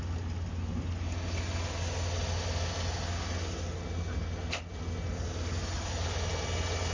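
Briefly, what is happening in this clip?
A 2001 Mercedes ML320's 3.2-litre V6 idling steadily with a constant low hum, which the presenter judges to sound pretty good.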